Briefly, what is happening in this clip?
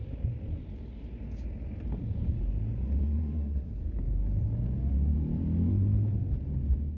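Camper van driving on a wet road, heard from inside the cab: a steady low engine and road rumble.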